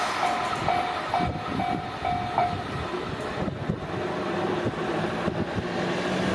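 Japanese level-crossing warning bell ringing in quick repeated dings, about two a second, over the fading rumble of a train going away; the bell stops about two and a half seconds in. Later a car's engine hum grows as it comes up to the crossing.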